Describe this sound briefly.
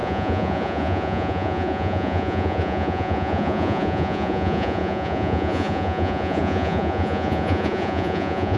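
Inside the cab of a GMU-15 diesel-electric locomotive running downhill: steady engine drone and wheel noise on the track.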